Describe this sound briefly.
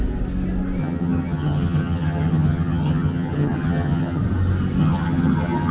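Street ambience of passersby talking as they walk by, over a low, steady hum of traffic.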